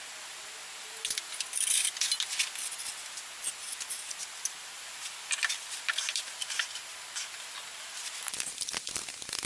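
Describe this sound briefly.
Putty knife scraping premixed tile adhesive out of a plastic tub and spreading it on the back of a tile strip.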